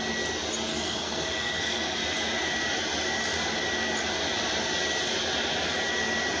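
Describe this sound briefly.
CFM LEAP-1A turbofan of an Airbus A320neo running steadily on the ground: an even rushing noise with a thin, high, steady whine over it.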